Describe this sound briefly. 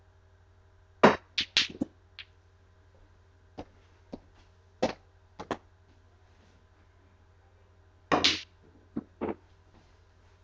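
Sharp clacks of a mini tabletop pool game: a cue striking the ball and balls knocking together.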